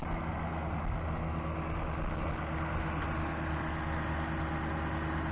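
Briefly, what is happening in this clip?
John Deere 7710's 8.1-litre six-cylinder diesel engine running steadily under load as the tractor draws a reversible deep plough through the soil.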